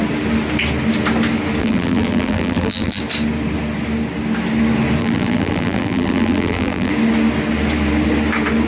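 Steady low hum of a running workshop machine motor. Over it come a few light metallic clinks, the loudest a quick cluster near the middle, as a measuring gauge knocks against the inside of a steel motorcycle cylinder barrel.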